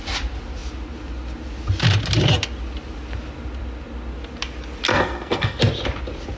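Clicks, knocks and rustles of objects being handled on a shelf as a hair dryer is lifted, with one sharp knock about three quarters of the way in.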